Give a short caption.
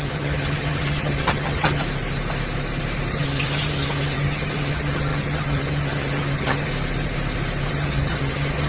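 Beef tenderloin steak sizzling steadily in a hot grill pan, over a steady low hum.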